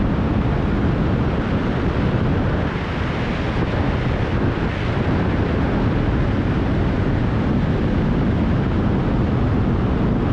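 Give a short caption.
Steady, loud wind noise on the camera microphone of a motorcycle ridden at motorway speed, an even rush with no clear engine note above it.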